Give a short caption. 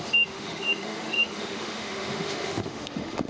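Infiniti G35's 3.5-litre V6 idling steadily just after an oil change.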